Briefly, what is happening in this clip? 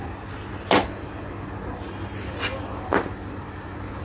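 Stiff cut-out board pieces of a self-assembly kit being handled and pulled apart.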